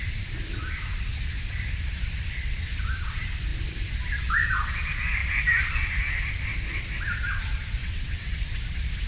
竹25鄉道, Guanxi Township, Hsinchu County - A variety of birds call
A variety of birds call, Insects sound, Evening in the mountains, Binaural recordings, Sony PCM D100+ Soundman OKM II